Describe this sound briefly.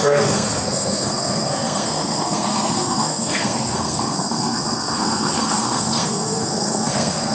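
Handheld blowtorch flame hissing steadily as it is passed over wet acrylic pour paint, with a few light clicks.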